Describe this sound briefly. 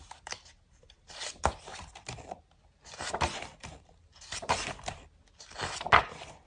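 Paper pages of a bound planner being turned and pressed flat by hand.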